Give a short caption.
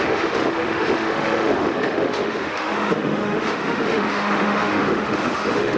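Rail track-laying machine at work: a steady heavy mechanical din with frequent sharp metallic clanks and knocks.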